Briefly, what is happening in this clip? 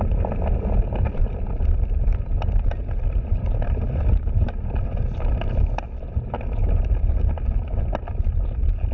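A cyclocross bike ridden hard over bumpy grass and leaves: a steady low rumble of tyres and wind buffeting on the bike-mounted microphone, with frequent clicks and rattles from the bike as it jolts over the ground.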